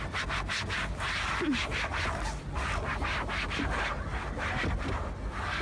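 Repeated short rubbing and scraping strokes against a car door's inner panel as sound-deadening material is pressed and smoothed on by hand.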